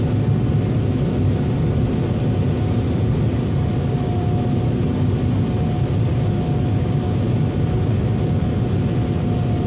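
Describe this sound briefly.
Jet airliner's engines and airflow heard inside the cabin on final approach, a steady low roar with a constant hum riding on it.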